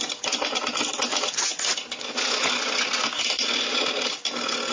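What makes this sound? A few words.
wire brush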